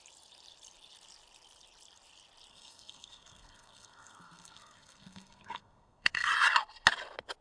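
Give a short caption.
Water poured in a stream into a small black metal pot full of spruce twigs.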